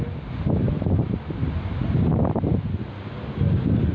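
Wind buffeting the phone's microphone, an uneven low rumble that rises and falls in gusts.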